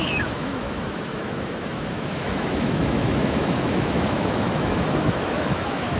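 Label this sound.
ocean waves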